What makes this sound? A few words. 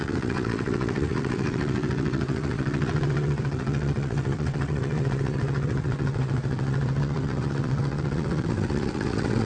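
motorcycle engine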